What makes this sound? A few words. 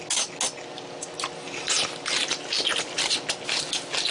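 eating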